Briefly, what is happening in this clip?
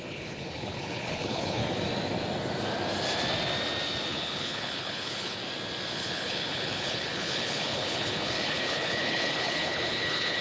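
JetCat PHT3-3 model turboshaft turbine spooling up.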